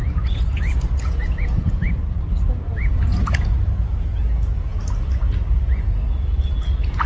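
Mute swan cygnets peeping softly, a string of short rise-and-fall peeps mostly in the first half, with small splashes as they dabble their bills in the water. A steady low rumble runs underneath.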